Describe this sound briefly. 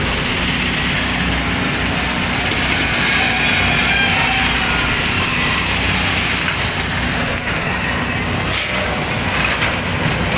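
JCB tracked excavator's diesel engine running steadily under load as it digs sand and gravel and swings to a tipper truck.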